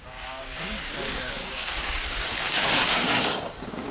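A snowboard sliding over packed, groomed snow: a scraping hiss that builds after the first half-second as the rider picks up speed, with wind on the microphone.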